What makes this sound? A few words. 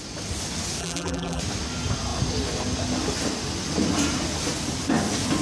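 metal rod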